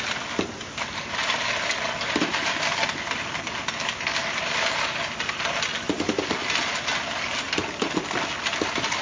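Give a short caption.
Small white plastic parts tumbling and clattering inside a rotating dial feeder drum: a dense, continuous rattle with irregular heavier knocks.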